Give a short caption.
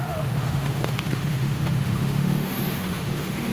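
Light drizzle falling, a soft steady hiss with scattered faint drop ticks, over a faint steady low hum.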